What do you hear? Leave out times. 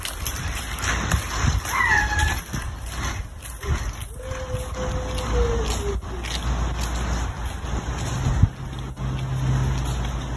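A child's small plastic three-wheeled kick scooter rolling and rattling over asphalt as it is pushed along, with a few short high gliding chirps or squeaks now and then.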